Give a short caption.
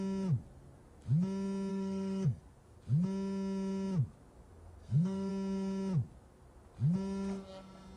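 A cell phone on vibrate buzzing with an incoming call.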